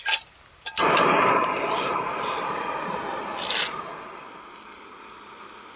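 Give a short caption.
Chicken and onions frying in a small pan on a portable gas-canister camping stove: a few light handling clicks.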